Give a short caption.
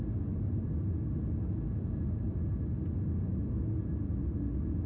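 Cabin noise inside an Embraer ERJ-145 in flight, flaps extended: a steady rumble of airflow and its rear-mounted Rolls-Royce AE 3007 turbofans.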